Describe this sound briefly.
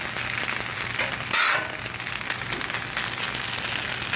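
Shredded hash brown potatoes sizzling in butter on a hot Blackstone steel griddle.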